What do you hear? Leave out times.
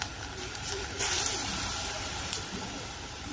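Plantain strips frying in hot oil in a pan: a steady sizzle with crackling pops.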